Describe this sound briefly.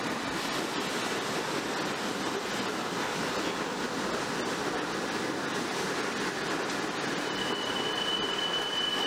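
An R68A subway train pulling into the underground station and slowing, its wheels rumbling steadily on the track.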